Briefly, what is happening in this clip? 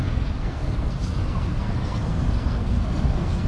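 Steady low rumble of street traffic.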